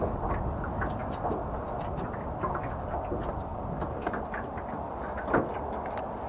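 Breeze noise and small water sounds around a small boat, with scattered light ticks and clicks throughout and two sharper knocks near the end.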